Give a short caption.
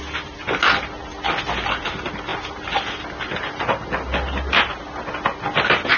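Workbench handling noise.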